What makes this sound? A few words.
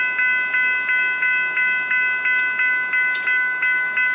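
crossing bell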